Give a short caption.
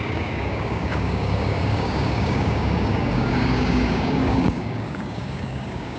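Diesel coach bus engines running as the coaches manoeuvre, with hisses of air being let out of the air brakes.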